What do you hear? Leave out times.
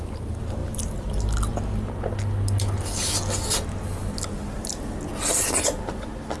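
Close-up chewing of a large mouthful of rice.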